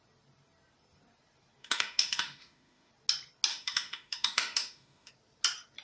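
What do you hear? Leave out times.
Spoon clinking and scraping against a glass baking dish while spreading a thick cream mixture, in short sharp strokes.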